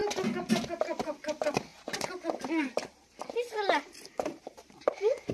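Young children's voices: high-pitched chatter and calls that rise and fall, broken by short pauses, with a few sharp taps between.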